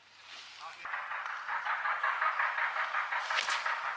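Pitching wedge striking a golf ball once, a single sharp click about three and a half seconds in, over a steady background chatter.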